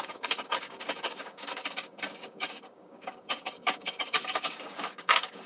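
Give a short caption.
Scissors cutting through corrugated cardboard: a rapid, continuous run of crunching snips.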